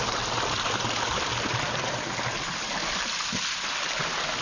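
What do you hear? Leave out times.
Water flowing steadily, a constant rushing and trickling that holds at the same level throughout.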